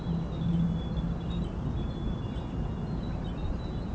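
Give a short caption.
Many small Japanese iron wind bells tinkling softly as a breeze moves their hanging strips. Their high ringing tones overlap into a gentle shimmer.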